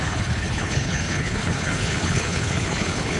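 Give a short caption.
Steady rumble of city road traffic, with no single vehicle standing out.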